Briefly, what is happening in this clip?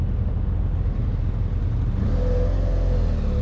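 BMW F800GS parallel-twin engine running at low speed with a steady low rumble as the motorcycle is ridden slowly.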